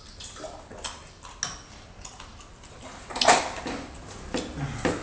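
Close-up eating sounds: chewing and wet mouth smacks, with small clicks of a metal spoon scooping rice from a plate. One louder sound comes about three and a half seconds in.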